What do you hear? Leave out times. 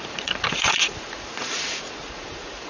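A run of sharp clicks and short scraping rustles, irregular and close to the microphone.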